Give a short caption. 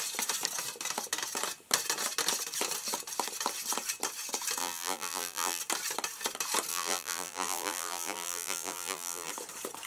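Raw eggs being beaten with a spoon in a stainless steel bowl: rapid, continuous clinking and scraping strokes of metal on metal.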